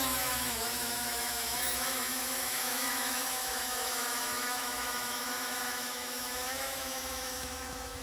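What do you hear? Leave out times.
ZLRC SG906 Pro quadcopter, loaded with a GoPro, its propellers and motors whining steadily in flight.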